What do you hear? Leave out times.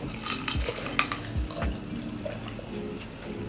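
Close-miked chewing of a bite of pizza, with scattered small clicks and soft knocks from mouth and handling.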